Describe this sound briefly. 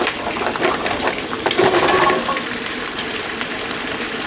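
Stir-fry vegetables sizzling steadily in a hot nonstick skillet on an electric stove, with scattered short ticks and taps as more vegetables are tipped into the pan.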